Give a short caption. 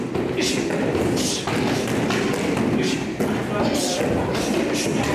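Karate kicks landing in quick succession on hand-held mitts and kick shields, a run of dull thuds, with voices and shouts from the class around them.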